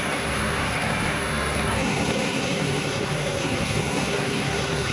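Fishing trawler's inboard diesel engine running steadily, a loud low drone with a slight change in tone about two seconds in.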